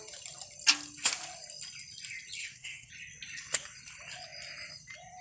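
Small birds chirping in short, scattered calls, with three sharp clicks, two close together about half a second in and one near the middle, as a ring-net trap is handled in shallow water.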